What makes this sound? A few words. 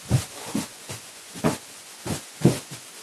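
thumps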